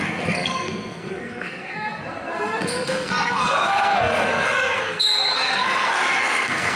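Basketball bouncing on a gym's hardwood court during play, under several people shouting and calling out at once, loudest in the second half.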